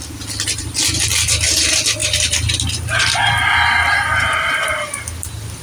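A rooster crowing once, one long crow lasting about two seconds from around the middle. Before it comes a stretch of soft crackling.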